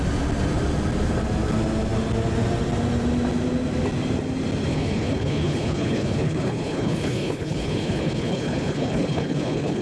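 Narrow-gauge electric trains pulling out together, a red SBB Brünig line train rolling past close by. Its motors whine with a pitch that drifts over a steady rumble of wheels on the track.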